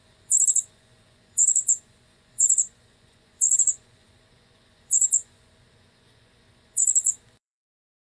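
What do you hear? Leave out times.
Young northern cardinal calling.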